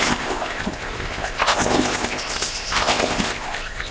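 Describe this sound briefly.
Water sloshing and splashing around hippos shifting in shallow river water, coming in several uneven surges.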